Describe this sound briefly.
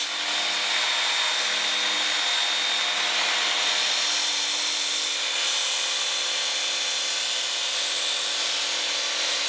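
Work Sharp Ken Onion Edition electric belt sharpener running steadily with a high motor whine, its coarse belt (about grit 80) grinding the steel of a bushcraft knife's edge and throwing sparks. This is heavy stock removal, reprofiling a dull edge into a wide convex bevel.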